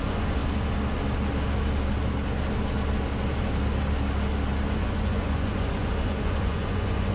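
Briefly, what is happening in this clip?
Heavy truck's diesel engine running steadily as heard from inside the cab.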